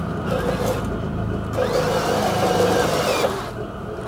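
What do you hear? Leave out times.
Toy radio-controlled tank's small electric drive motor and plastic gearbox whirring in repeated short bursts as it is driven in stops and starts.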